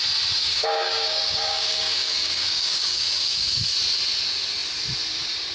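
A steam locomotive letting off steam: a loud, steady hiss that eases off near the end. A short pitched note sounds about half a second in.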